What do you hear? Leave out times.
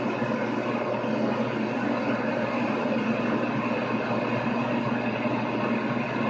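Receiver static from a 27 MHz CB/11-meter radio's speaker: a steady, muffled hiss of band noise with no stations coming through as the dial is tuned up the band. The band is dead.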